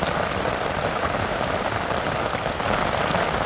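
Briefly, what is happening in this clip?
Heavy rain falling steadily on a river, an even hiss with no breaks.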